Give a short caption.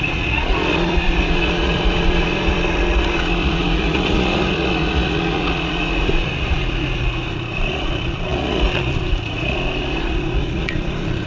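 Yamaha Breeze 125 ATV's single-cylinder four-stroke engine running under way, its pitch rising and falling again and again as the throttle is opened and eased off.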